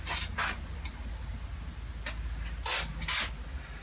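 Watercolour brush rubbing on a surface in short scrubbing strokes: two near the start and two more about three seconds in.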